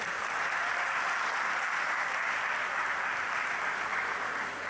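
Audience applauding in a hall. The clapping swells in just after the start and eases off toward the end.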